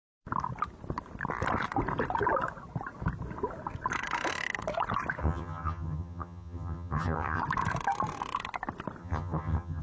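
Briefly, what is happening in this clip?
Underwater water noise around an entangled sperm whale: gurgling and bubbling with many scattered clicks and crackles and several louder bursts of rushing bubbles.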